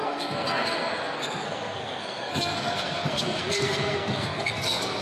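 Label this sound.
basketball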